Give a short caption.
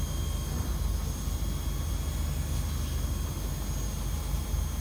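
Electric fishing reel winding in a hooked fish on a bent rod.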